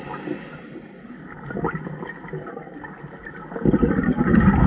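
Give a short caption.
Scuba diver breathing through a regulator underwater.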